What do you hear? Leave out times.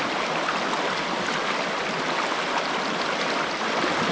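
Fast-flowing mountain stream running high, its water rushing steadily.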